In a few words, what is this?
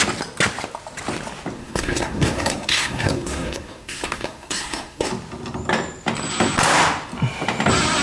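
power drill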